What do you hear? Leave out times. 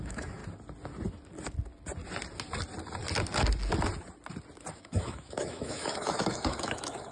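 Cardboard boxes being handled and rummaged through: irregular scraping, rustling and sharp knocks of cardboard, mixed with handling noise on the phone's microphone.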